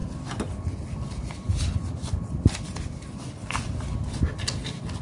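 Paper banknotes rustling and flicking as they are counted out by hand, with scattered short crisp snaps over a low steady rumble.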